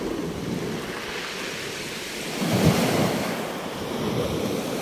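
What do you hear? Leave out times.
Small sea waves breaking and washing over a pebble beach.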